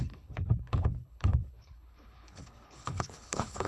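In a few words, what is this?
footsteps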